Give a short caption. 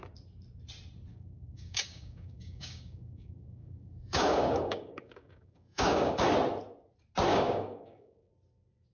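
Four shots from a 9mm pistol.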